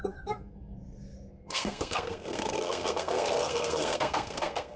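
Brief laughter, then about one and a half seconds in Beyblade Burst spinning tops hit the plastic stadium and spin, with a continuous scraping whir and many sharp clacks as they strike each other and the stadium wall.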